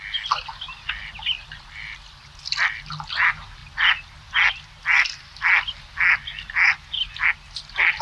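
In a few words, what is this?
animal calls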